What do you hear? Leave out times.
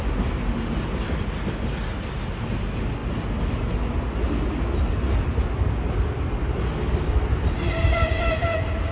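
EP2K electric locomotive running along the station tracks with a steady low rumble of wheels and running gear, fading as it moves away.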